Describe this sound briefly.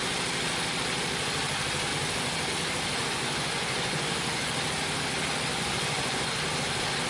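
42-inch band sawmill running steadily, its blade ripping lengthwise through a teak beam: a constant loud machine drone with the noise of the cut.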